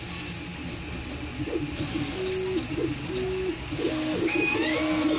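Countertop vacuum sealer's pump running, drawing the air out of a plastic bag on a light setting, just enough to hold the pieces inside. A low steady hum wavers throughout, and a higher whine comes in about three-quarters of the way through and holds.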